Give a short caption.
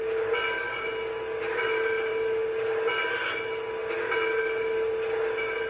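Lionel Big Boy model steam locomotive's onboard sound system playing standing sounds while the engine sits still.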